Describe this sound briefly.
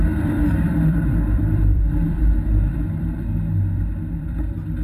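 Honda Civic rally car's engine heard from inside the cabin under hard acceleration, the revs climbing and dropping back again and again through gear changes, over constant road and tyre noise.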